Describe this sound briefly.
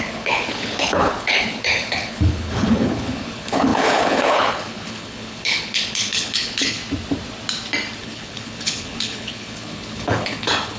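A metal fork mashing and stirring cream cheese with wild garlic in a glass dish, its tines scraping and clicking irregularly against the glass.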